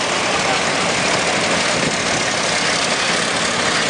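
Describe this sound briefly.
Engines of vintage cars running at low speed as they roll past one after another, with voices in the background.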